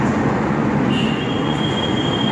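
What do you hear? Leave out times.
Loud, steady machinery noise with several short high-pitched squeals that come and go.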